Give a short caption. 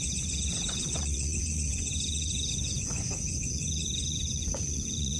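Night insects calling steadily, a crickets-and-katydids chorus.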